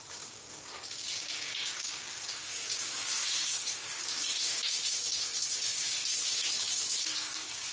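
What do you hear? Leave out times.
Shower spray running in a tiled shower cubicle, a steady splashing hiss of water falling on a person and the tiles.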